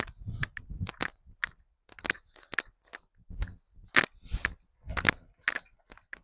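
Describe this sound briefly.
Footsteps crunching through dry leaves and twigs, a run of irregular crunches and snaps.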